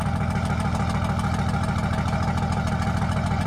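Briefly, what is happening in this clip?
The marine engine of a 1943 LCVP Higgins boat idling steadily.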